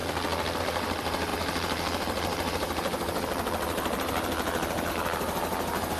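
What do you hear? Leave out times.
Helicopter flying low and coming in to land close by, its rotor beating steadily and loudly.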